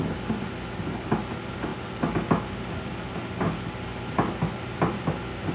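Chopped bacon sizzling in a frying pan over a gas burner, with irregular clinks and knocks of utensils and cookware being handled.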